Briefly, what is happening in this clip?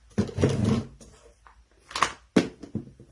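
Handling noises as a plastic tub and craft supplies are moved and set down on a table.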